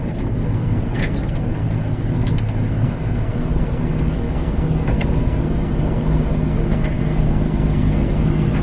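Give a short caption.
Volvo FH 460 truck's six-cylinder diesel and drivetrain heard from inside the cab as a steady low drone while the loaded truck coasts down a steep grade.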